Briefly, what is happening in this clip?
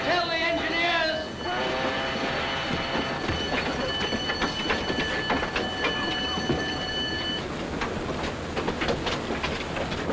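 A ship's alarm sounding a steady shrill tone in two long spells.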